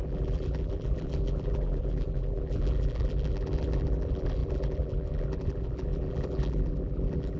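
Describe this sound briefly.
Off-road vehicle driving on a gravel desert trail, heard from inside the cab through the windshield: a steady engine and tyre rumble with frequent small clicks and knocks.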